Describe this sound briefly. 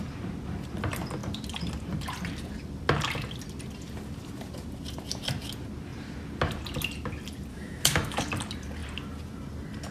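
A white crested duck dabbling and drinking at a shallow bowl of water: its bill dipping in and shaking, giving small splashes and drips at irregular moments, a few of them louder.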